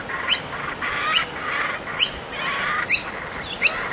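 Young laughing kookaburra begging for food: a short, sharp, rising call repeated five times, about once a second, with fainter calling in between.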